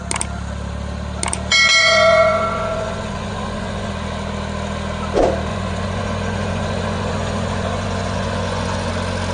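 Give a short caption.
Sonalika GT 26 mini tractor's diesel engine running steadily, pulling a loaded trolley.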